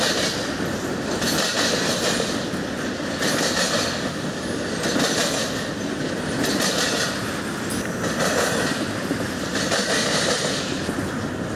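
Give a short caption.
Intermodal freight train cars rolling past at close range.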